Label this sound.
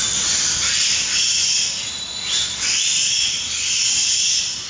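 pig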